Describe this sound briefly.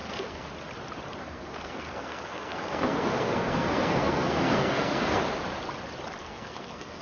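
Ocean surf: waves washing in and drawing back, in slow swells, with three louder ones.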